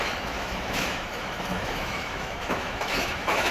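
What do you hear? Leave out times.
Passenger train coach wheels clattering over rail joints and points as the train pulls into the station, with irregular clicks and knocks over a steady rumble, heard from the coach's open door.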